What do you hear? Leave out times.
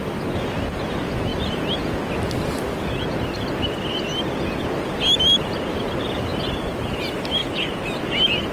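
Heavy surf breaking steadily on a reef.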